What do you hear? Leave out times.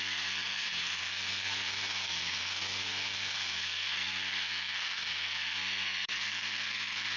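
3D-printed supercharger with a planetary gearbox, belt-driven on a test rig and spinning at high speed under a run-until-failure test: a steady rushing hiss with a faint hum beneath it.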